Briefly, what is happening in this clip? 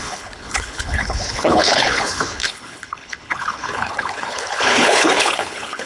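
Kayak paddling: the paddle blades dipping, splashing and dripping water in irregular strokes.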